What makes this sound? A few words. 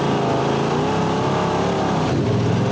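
truck engine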